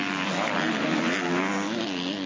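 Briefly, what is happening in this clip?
250-class motocross bikes racing through a dirt corner, several engines at once revving up and down as the riders brake and accelerate.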